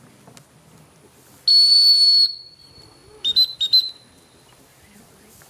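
Dog-training whistle: one long blast about one and a half seconds in, then a quick run of short toots around three and a half seconds in. These are typical retriever handling signals, a long blast to stop the dog and sit it, and short toots to call it in.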